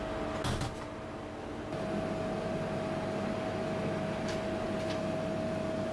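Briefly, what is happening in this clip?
Kitchen background: a steady machine hum from kitchen equipment, with a few sharp clicks and knocks of utensils or doors.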